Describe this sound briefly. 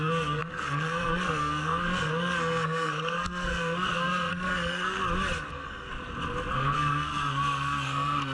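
Onboard sound of a 1979 Arctic Cat Jag 3000 snowmobile's two-stroke engine racing, its pitch rising and falling constantly with the throttle.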